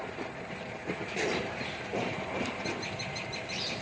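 Steady outdoor background noise with one sharp knock about one and a half seconds in, then a short run of rapid, high chirps.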